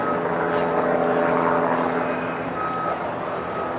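Steady engine drone with a high reversing-alarm beep sounding several times, over people talking.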